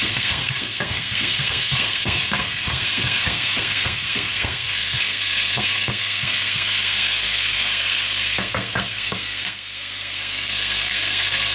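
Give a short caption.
Diced chicken sizzling in a hot oiled frying pan over high heat, stirred with a wooden spatula that scrapes and taps against the pan.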